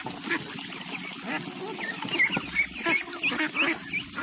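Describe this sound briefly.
A flock of young domestic ducks quacking while they feed: many short calls overlapping one after another.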